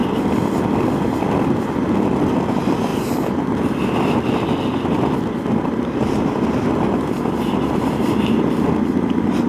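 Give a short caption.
Yamaha XT1200Z Super Tenere's parallel-twin engine running steadily at road speed under an even rush of wind noise, heard through a microphone inside the rider's helmet.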